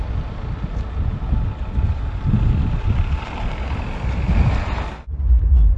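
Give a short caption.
Aircraft engine noise with wind rumbling on the microphone.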